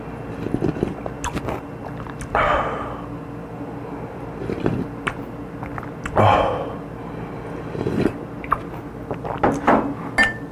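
A person slurping hot fish broth from a bowl held to the lips, with two long slurps about two and a half and six and a half seconds in. Near the end come quick lip smacks and mouth clicks.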